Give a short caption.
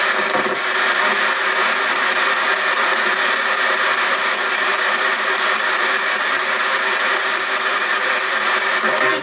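P-SB7 spirit box sweeping radio stations in reverse sweep, played through stereo speakers: a steady rush of static with chopped fragments of broadcast voices.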